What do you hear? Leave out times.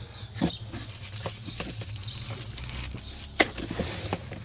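Hands handling a plastic backpack sprayer: irregular clicks, knocks and rustling as its parts are moved about, with birds chirping in the background.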